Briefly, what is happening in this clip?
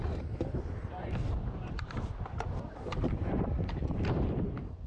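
Stunt scooter wheels rolling on a concrete skatepark, a continuous rumble broken by frequent sharp clacks and knocks from the deck and wheels.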